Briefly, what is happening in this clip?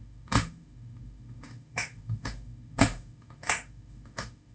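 Ceiling fan pull-chain switches clicking, about eight sharp, irregularly spaced clicks, over a low steady hum.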